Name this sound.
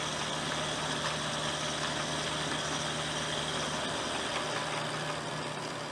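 milling machine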